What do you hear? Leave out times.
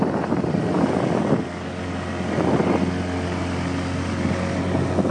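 Small outboard motor running steadily with the boat under way, a constant engine drone with several even tones.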